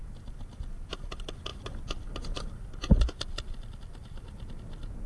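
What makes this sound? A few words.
paintball marker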